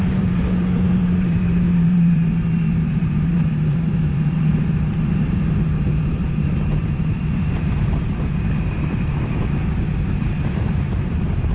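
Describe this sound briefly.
Suzuki V-Strom motorcycle engine running steadily under way, with wind rushing over the microphone.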